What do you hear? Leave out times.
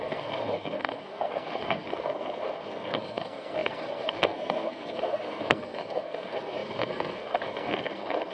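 Plarail battery-powered toy train running along plastic track: a steady whirr of its small motor and gears with frequent small clicks and rattles.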